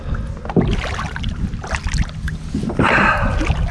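Hobie Compass plastic kayak moving through water, with water sloshing against the hull and a few knocks, the loudest about three seconds in.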